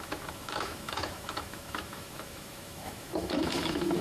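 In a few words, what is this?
knitting machine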